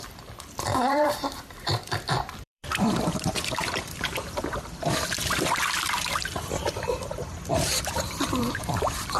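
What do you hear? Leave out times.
A pug licking at the mouth of a glass bottle: a quick run of small wet licking clicks.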